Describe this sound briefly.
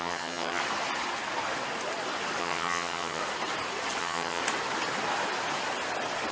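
Fast-flowing shallow river rushing and splashing steadily.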